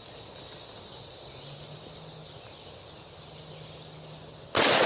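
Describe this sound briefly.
A single shot from a Winchester 9422M lever-action rifle firing a .22 Magnum round.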